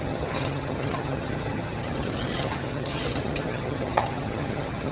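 Grooming scissors snipping the hair on a golden retriever's legs and paws: a few short, crisp cuts, the sharpest about four seconds in, over a steady low hum.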